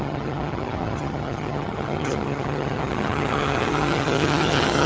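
A vehicle engine running steadily, a low rumble under a wash of street and wind noise, growing slowly louder.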